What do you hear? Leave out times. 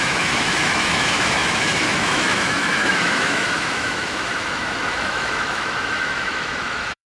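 Hankyu electric limited-express train passing through a station at speed without stopping.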